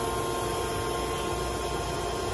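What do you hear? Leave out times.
Flatbed CNC router running, its spindle cutting a black sheet as the dust-shoe head moves over it. The sound is a steady whine of several tones over a constant rush of noise.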